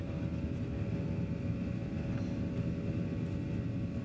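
Cabin noise of a Boeing 737-800 climbing after takeoff: the CFM56-7B turbofans and airflow make a steady, loud roar, heard from inside the cabin by the wing, with a few faint steady hum tones over it.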